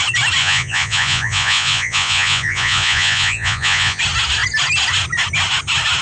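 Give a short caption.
Dense outdoor chorus of insects and frogs: many short overlapping chirps over a steady hiss, with a constant high-pitched whine.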